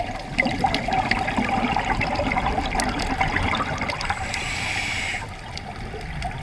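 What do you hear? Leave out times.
Underwater scuba breathing through a regulator.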